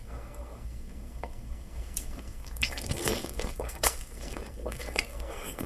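Close-miked biting and chewing of a birria taco, a crisp fried tortilla with beef, giving a run of crunches that come thickest from about one and a half seconds in.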